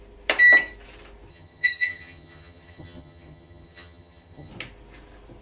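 Microwave oven keypad beeping twice, two short high beeps about a second apart, as the cooking time is set, over a faint steady hum.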